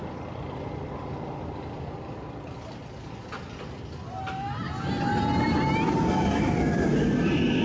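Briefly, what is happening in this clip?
Steel roller coaster train rumbling along its track.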